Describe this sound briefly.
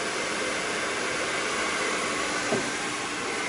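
Handheld hair dryer switched on and blowing steadily as hair is styled, its sound shifting slightly as it is moved about the head.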